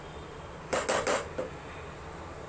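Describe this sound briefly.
Stirring utensil knocking and scraping against a stainless steel pan of thick, finished halva: scattered single knocks.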